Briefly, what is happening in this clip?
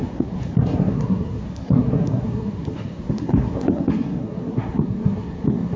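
Scattered firework pops and crackles at irregular intervals over a low rumble.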